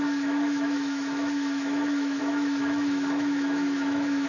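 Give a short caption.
Hot-water carpet extractor running with a steady motor whine as its clear upholstery tool is pulled across a cloth car seat, sucking the cleaning solution and dirty water back out.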